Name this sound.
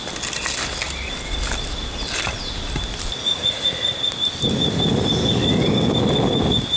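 insect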